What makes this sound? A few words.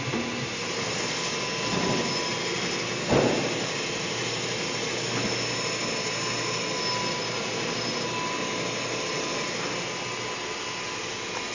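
band saw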